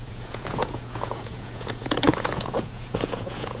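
Soft rustling of bed linens and light knocks as a training mannequin is shifted on a hospital bed, heard over a steady low hum.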